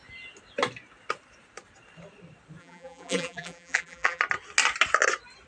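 Raw whole potatoes dropped by hand into a pressure cooker, a series of knocks: a few single ones, then quicker clusters from about two and a half seconds in.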